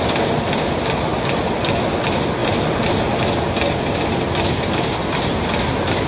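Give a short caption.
A spinning carnival ride's cars running fast around their circular track close by: a steady rumbling rattle of wheels on rails, with quick regular clacks.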